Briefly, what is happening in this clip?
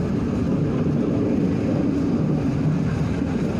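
Steady rumble and rattle of a moving locomotive-hauled passenger train, heard from inside a coach.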